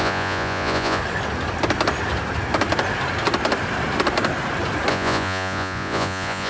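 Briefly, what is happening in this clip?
A 15-inch gauge miniature steam train approaching and passing at speed.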